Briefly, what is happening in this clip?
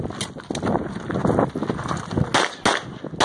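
Gunfire in a practical-shooting stage: quick strings and pairs of shots, several clusters separated by short pauses.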